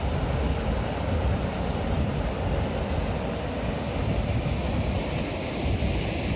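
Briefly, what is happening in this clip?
River water rushing steadily over a low weir, a continuous loud noise.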